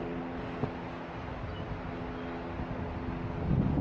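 A steady, distant engine hum that stops near the end, over wind noise on the microphone.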